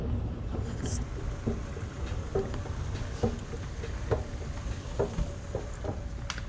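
Department-store escalator riding down: a low, uneven rumble with scattered light clicks, mixed with handling noise from the camera.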